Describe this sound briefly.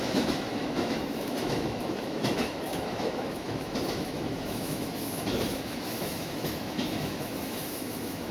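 Diesel railcar heard from inside its passenger cabin while running along the line: a steady rumble of engine and running gear, with clicks of the wheels over rail joints coming now and then.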